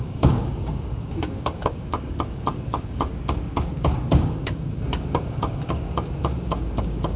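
Cleaver chopping crispy-skinned roast pork on a thick round wooden chopping block, in quick even strokes of about four a second.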